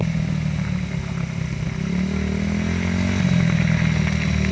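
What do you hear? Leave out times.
Yamaha TT-R90 dirt bike's small four-stroke single-cylinder engine running as the bike approaches, growing louder. Its pitch steps up and down with the throttle.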